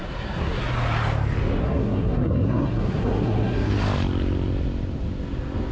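Wind rushing and buffeting over the camera microphone while riding a bicycle, with a low steady hum underneath and two louder swishing gusts, about half a second in and about three and a half seconds in.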